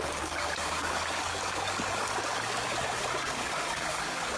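Small shallow stream running and trickling over stones in a steady wash of water noise.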